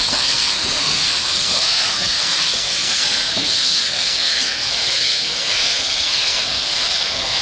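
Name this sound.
steam locomotive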